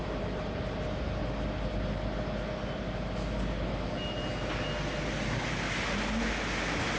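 Rubber-tyred Mexico City Metro train pulling out of the platform: a steady rumble and hum from the train, with a faint motor whine starting to rise near the end as it picks up speed.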